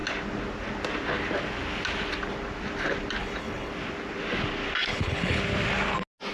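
Light, scattered metal clicks and clinks of a feeler gauge blade worked against the rocker arms and valve stems of a Mercury 3.5 hp four-stroke outboard during a valve-clearance check, over a steady low hum. A sharper click comes near the end, and then the sound cuts out for a moment.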